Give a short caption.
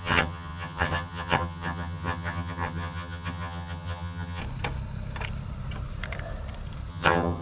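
A steady low machine hum with many scattered clicks and knocks of handling.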